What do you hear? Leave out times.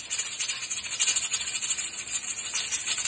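A couple of knocks as chicken bones go into a pot of hot chicken stock.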